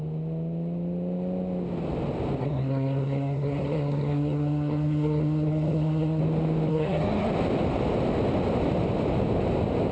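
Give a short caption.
Porsche Cayman's flat-six through a GMG World Challenge cat-back sport exhaust, accelerating.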